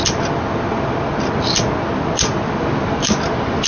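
A flint-wheel cigarette lighter being flicked again and again: five sharp scraping clicks at uneven intervals, coming closer together near the end.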